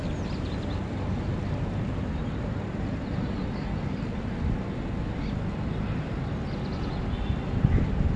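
Outdoor ambience: a steady low rumble with a few faint, high bird-like chirps.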